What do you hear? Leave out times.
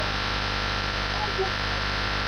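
Steady electrical mains hum and hiss picked up by a webcam microphone, with faint, scattered short sounds in the background.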